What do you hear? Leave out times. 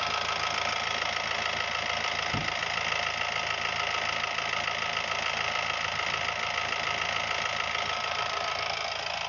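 Honda Amaze's 1.5-litre common-rail diesel engine idling steadily, just started after its fuel system has been bled following the refitting of the injectors and high-pressure pump.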